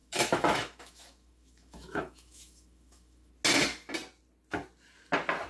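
Dishes and a plastic container being handled on a kitchen counter: a series of short knocks and rustles, the loudest a little before four seconds in.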